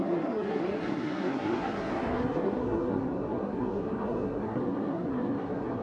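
Ocean surf rushing in all at once, then a steady heavy wash of water that slowly eases off.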